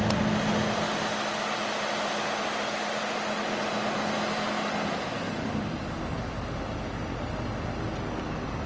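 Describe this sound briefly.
Volvo crawler excavator's diesel engine running as the machine travels on its steel tracks, with many sharp track clanks and squeaks over the engine hum.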